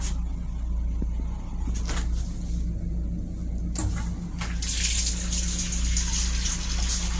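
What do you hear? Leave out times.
In an M7 railcar restroom.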